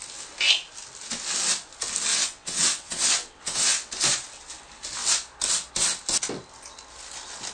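Raffia strands of a tuna lure skirt being combed out with repeated scratchy strokes, about two a second, easing off near the end. The combing frizzes the raffia into fine strands.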